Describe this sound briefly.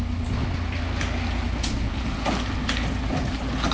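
Heavy diesel truck engine running with a steady low rumble.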